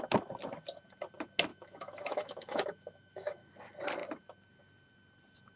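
Plastic clicks and rattles of LEGO Hero Factory figure parts (ball joints, armour and a saw-blade piece) as the figures are handled and posed. The clicks come irregularly and stop about four seconds in.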